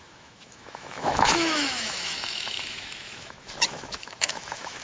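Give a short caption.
Fishing reel during a cast.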